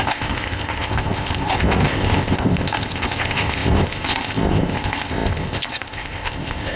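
Mountain bike clattering and rattling as it rides downhill over a rough dirt trail, with tyres rumbling on the ground and a steady run of irregular sharp knocks.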